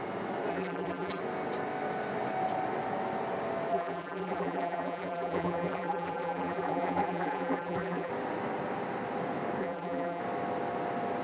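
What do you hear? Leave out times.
Kintetsu 8800 series electric train running between stations, a steady rolling rumble with a level whine and a few light knocks from the track.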